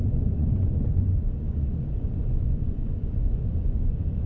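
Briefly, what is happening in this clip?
2022 Ford F-150 Lightning electric pickup driving, with no engine note.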